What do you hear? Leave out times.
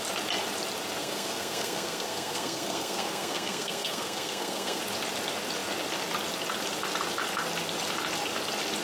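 Breaded squid rings deep-frying in hot oil in a frying pan: a steady crackling sizzle, with a few sharp pops and clicks.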